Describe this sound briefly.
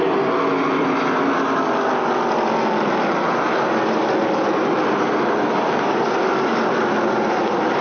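NASCAR Truck Series race trucks' V8 engines running past, several at once, their pitch rising and falling as they go by.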